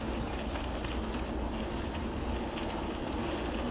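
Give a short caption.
Bicycle ride on a trail: the steady rolling noise of the tyres on the trail surface, with wind rumbling on the microphone.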